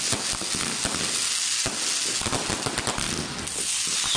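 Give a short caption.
Dense fireworks: a continuous crackle of bangs and pops from firecrackers and bursting aerial shells.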